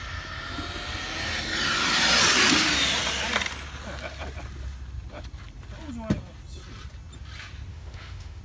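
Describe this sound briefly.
A radio-controlled on-road GT car running on asphalt. It fades as it drives off.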